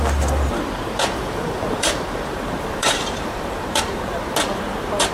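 Snow shovel blade striking and scraping the icy, snow-covered pavement in short, sharp strokes, about one a second. A steady low hum stops a little under half a second in.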